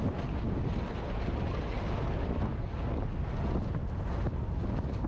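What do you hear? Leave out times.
Strong wind buffeting the microphone on a moving ferry's deck, a steady low rumble with gusty hiss on top.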